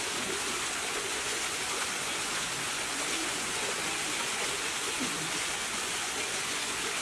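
Small waterfall splashing onto rocks: a steady hiss of falling water, cutting out for an instant near the end.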